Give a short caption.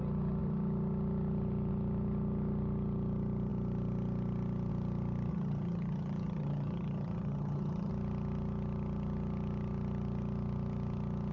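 Boat engine running steadily at cruising speed.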